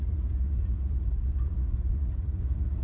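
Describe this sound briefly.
Pickup truck engine running steadily, heard from inside the cab as a constant low drone.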